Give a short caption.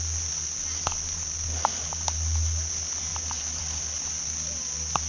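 Insects droning steadily in a high pitch.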